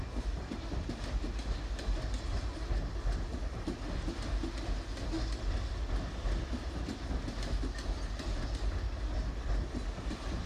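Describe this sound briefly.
Cumberland Mine Railroad coal train rolling past: a steady, heavy rumble of the cars with a continuous clickety-clack of wheels over the rail joints.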